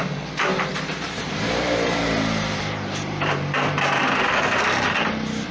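Several sharp metal knocks and clinks from parts and tools being handled, over a steady motor-like hum whose pitch slides down about two seconds in.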